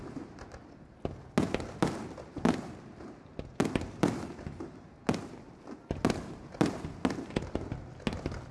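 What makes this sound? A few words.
fireworks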